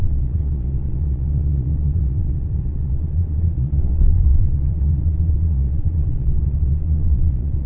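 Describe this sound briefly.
Car driving at low town speed, heard from inside the cabin: a steady low rumble of engine and tyre noise.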